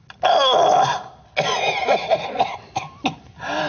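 A man coughing, spluttering and gasping loudly after a swig of strong drink, in two long outbursts, the first about half a second in and the second from about a second and a half.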